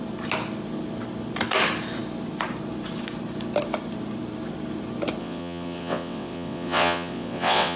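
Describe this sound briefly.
Kitchen knife cutting an onion on a plastic cutting board.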